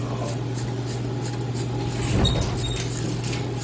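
A few light clicks and handling noises as the slide cap is screwed back onto a snowmobile carburetor, over a steady low hum. There is one sharp click shortly after the start and a brief low rumble about two seconds in.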